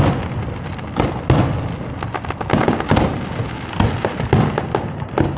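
Aerial fireworks shells bursting in quick, irregular succession: about fifteen sharp bangs in six seconds, some close together in pairs and clusters, over a continuous low rumble.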